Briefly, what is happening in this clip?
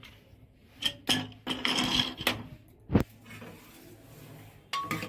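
Aluminium pressure cooker lid being lifted off with metallic clanks.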